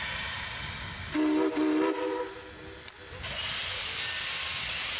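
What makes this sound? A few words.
steam locomotive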